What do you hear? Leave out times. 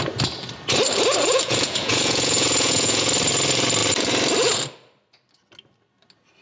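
Air impact wrench hammering on a bearing puller's forcing screw, pulling a carrier bearing off a differential carrier: a few short bursts.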